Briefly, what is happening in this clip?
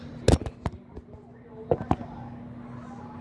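Handling noise from a phone being moved and gripped: several sharp knocks and bumps.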